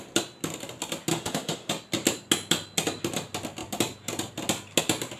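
Two Beyblade Burst spinning tops rubbing and knocking against each other in a plastic stadium, their edges clacking in rapid, uneven clicks several times a second.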